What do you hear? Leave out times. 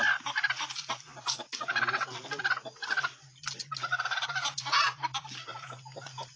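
Broody desi hen squawking and clucking again and again in protest as she is grabbed and handled, with rustling and knocking from the handling. A steady low hum runs underneath.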